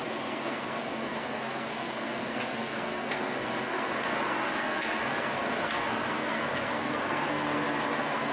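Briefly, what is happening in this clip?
Steady noise of a running fan, with a few faint clicks scattered through.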